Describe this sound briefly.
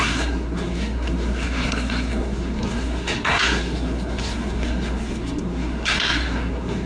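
Disposable plastic gloves crinkling and a plastic mixing bowl being handled as crab cake mixture is scooped and patted into patties by hand: a few short rustling, clattering bursts.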